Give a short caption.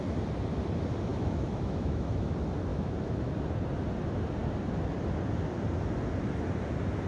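Ocean surf.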